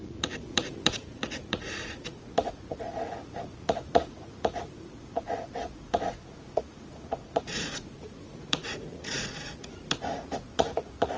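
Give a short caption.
Chalk writing on a blackboard: quick taps and scratchy strokes of the chalk, coming in irregular runs with short pauses between letters.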